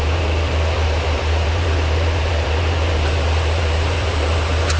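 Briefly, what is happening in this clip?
Mori Seiki ZL-25 CNC lathe running while turning a hub, a loud steady low hum over a hiss of coolant.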